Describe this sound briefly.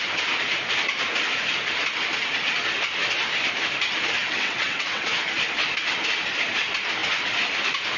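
Jacquard power looms running: a loud, steady, rapid mechanical clatter that never lets up.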